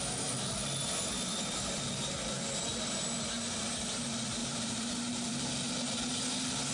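Helicopter turbine engine running on the ground with the main rotor turning, its whine rising slowly in pitch as it spools up.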